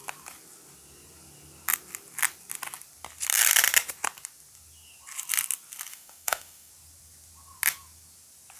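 Hard plastic toy cake slices clicking and scraping against each other as they are fitted together into a round cake. There are a few sharp clicks, and one louder rasping scrape about halfway through.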